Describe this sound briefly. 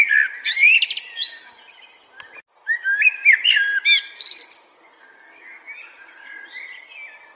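Male common blackbird singing.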